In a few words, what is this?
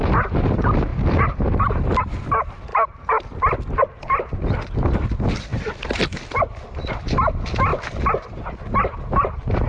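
dog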